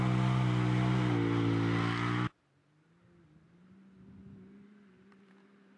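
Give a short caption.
Side-by-side UTV engine running hard close by.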